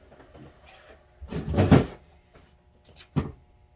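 Metal carburetor parts and a tool being handled on a workbench: a clattering shuffle about one and a half seconds in as the carburetor body is moved, then a sharp click and a few lighter taps.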